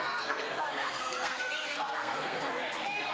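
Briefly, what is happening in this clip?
Overlapping chatter of many voices at once, adults and children, with no single speaker standing out.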